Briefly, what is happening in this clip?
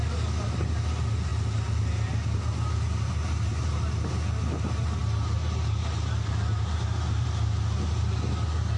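A motorboat's engine running steadily with a low drone, heard from on board the moving boat.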